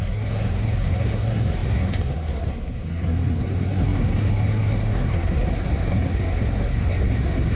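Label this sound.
motorcycle engine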